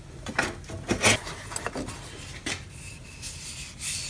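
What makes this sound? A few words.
rubbing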